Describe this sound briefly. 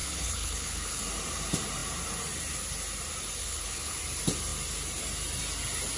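Steam locomotive drawing slowly toward the platform, a low rumble that grows louder as it nears.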